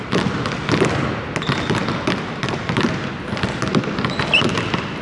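Basketballs bouncing on a hardwood court, irregular sharp thuds echoing around a large empty arena.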